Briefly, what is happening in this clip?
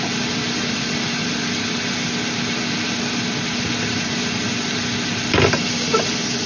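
Soy-glazed lotus root slices sizzling in a pan as the sauce reduces, a steady hiss.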